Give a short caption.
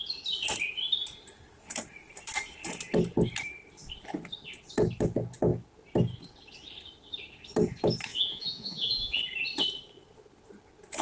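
Great spotted woodpecker pecking at seeds in a wooden tray feeder: irregular sharp knocks, some in quick runs of two or three. Other birds chirp in the background.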